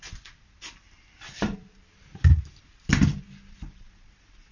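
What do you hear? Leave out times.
Knocks of wood being handled on a log splitter.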